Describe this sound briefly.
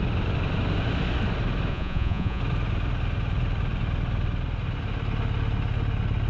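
A vehicle engine running steadily under a wash of noise.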